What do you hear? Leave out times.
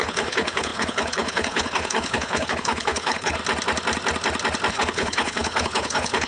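Kubota RT140 power tiller's single-cylinder diesel engine running close up, with a steady, even beat of firing pulses.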